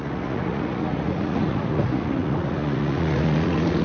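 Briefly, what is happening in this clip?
Street traffic: a road vehicle passing.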